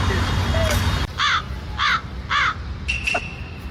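A crow cawing three times, about half a second apart, after a second of background street noise. A short high tone follows near the end.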